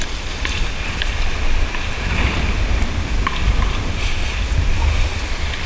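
Low rumble of wind on the microphone, with a few faint clicks and scrapes as the digging tool and metal detector are handled.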